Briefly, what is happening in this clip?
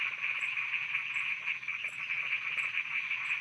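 Dense chorus of many frogs croaking, a steady mass of overlapping calls.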